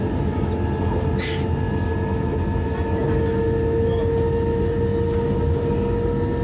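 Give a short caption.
CRH1A electric multiple unit running, heard from inside the passenger car.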